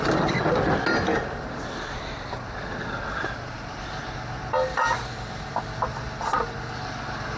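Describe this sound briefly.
Tow truck engine idling steadily.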